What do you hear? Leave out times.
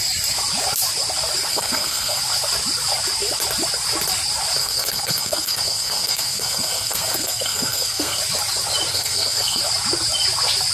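Steady insect chorus, a continuous high trill that runs unbroken.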